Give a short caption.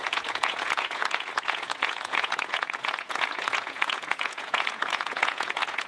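An audience applauding, many hands clapping in a dense, continuous mass.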